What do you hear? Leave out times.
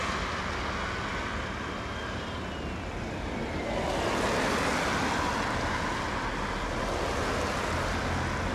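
Steady rumble of a diesel-hauled train and nearby traffic, swelling louder a few times as vehicles pass, with a few faint high squeals that slide in pitch.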